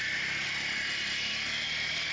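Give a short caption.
Quad bike (ATV) engine running while being ridden, its pitch rising and falling several times as the throttle changes.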